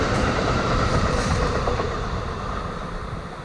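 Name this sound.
train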